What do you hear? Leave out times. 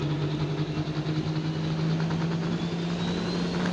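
Pro Stock semi truck's diesel engine running flat out under load as it pulls the sled.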